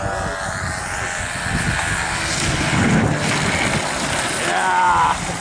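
Radio-controlled P-51 model plane's engine running at low throttle on landing approach, with a loud thump about three seconds in as the model touches down on the grass strip. A short voice-like call follows near the end.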